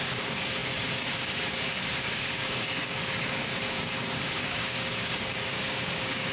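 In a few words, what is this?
frying pan sizzle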